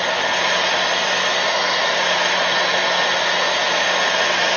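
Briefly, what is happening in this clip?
Craft heat tool blowing steadily with a low motor hum, drying a top coat of paint over crackle medium to speed up the cracking.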